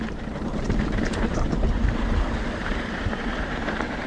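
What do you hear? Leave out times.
Mountain bike riding a downhill dirt trail: wind buffeting the microphone over the rolling noise of the tyres.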